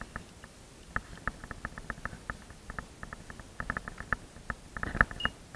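Climbing gear being handled at a harness: irregular light clicks and small rustles of carabiners, rope and gloved hands, busiest around three and a half and four and a half seconds in.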